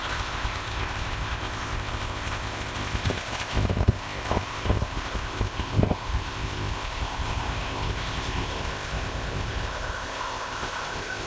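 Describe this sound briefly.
Tractor diesel engines running, a Massey Ferguson 398 moving off close by.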